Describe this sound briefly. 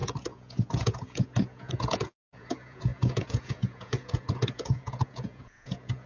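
Typing on a computer keyboard.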